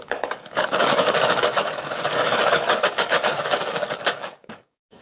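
Steel knitting-machine needles clattering against each other and a plastic box as a handful is loaded into it: a dense run of sharp rattling clicks for about four seconds, stopping suddenly near the end.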